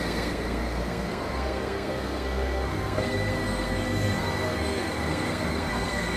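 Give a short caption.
Factory machinery noise from a heavy forging and machining plant: a steady high whine over a dense rumbling hiss, changing abruptly several times.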